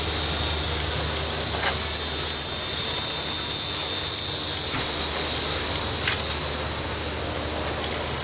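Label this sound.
insects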